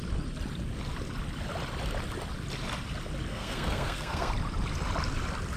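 Wind buffeting the microphone in a steady low rumble, with water lapping and splashing.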